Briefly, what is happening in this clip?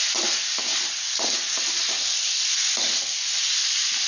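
Goat intestine (boti) pieces frying in oil and masala in a metal kadai, a steady sizzle, while a steel ladle stirs them, scraping and knocking against the pan in quick irregular strokes.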